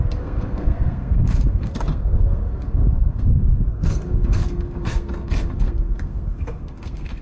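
Ratcheting nut driver clicking in short runs while the lug screws on an old meter socket's service conductors are loosened, over a steady low rumble.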